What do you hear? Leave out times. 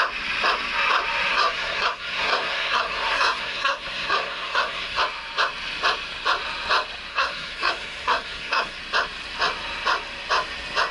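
Model steam locomotive, Yosemite Valley 2-6-0 #29.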